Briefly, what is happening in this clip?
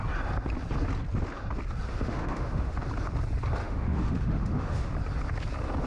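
Wind buffeting the microphone over the rumble of mountain-bike tyres running fast on a dirt and gravel trail, with short rattles and knocks as the bike goes over bumps.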